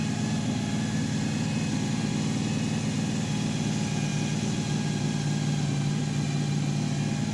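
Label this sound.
truck engine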